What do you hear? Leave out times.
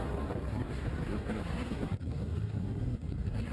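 Loud, steady wind noise buffeting the microphone of a skier's body-worn action camera during a downhill run, easing briefly a few times.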